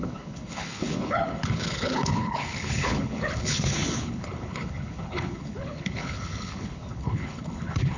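Young Doberman barking a few short times while lunging at the helper during bite work, with a few sharp knocks and scuffs and wind on the microphone.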